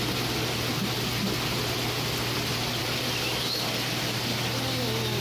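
Steady hum and hiss of aquarium pumps and circulating water in a saltwater fish-tank system.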